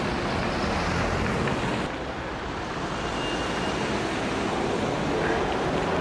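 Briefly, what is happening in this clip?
Vehicle engines running with a steady low hum over road traffic noise.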